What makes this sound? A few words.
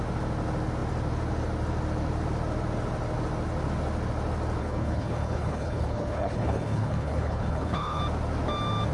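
dump truck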